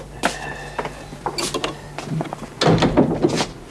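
Clicks and rattles of an old wall-mounted telephone being handled, with a heavier cluster of knocks about three seconds in.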